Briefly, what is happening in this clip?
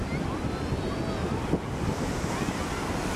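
Surf washing up on a sandy beach, under steady wind buffeting on the microphone.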